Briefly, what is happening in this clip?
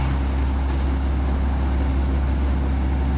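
Train running, heard from inside the carriage: a steady low drone with the rumble of wheels on track.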